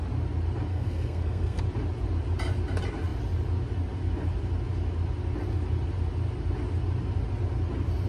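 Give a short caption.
Split peas boiling hard in a large aluminium pot on a gas stove: a steady low rumble, with a few faint light clicks as a metal spoon skims off the froth.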